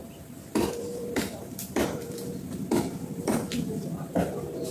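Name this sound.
knocks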